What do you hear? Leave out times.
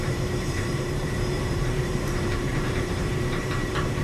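Building mechanical-room machinery running steadily.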